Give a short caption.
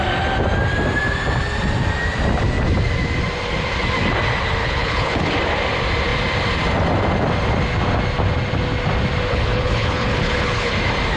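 Electric go-kart motor whining as it runs laps. The pitch falls and climbs again several times as the kart slows for corners and speeds up, over a steady low rumble.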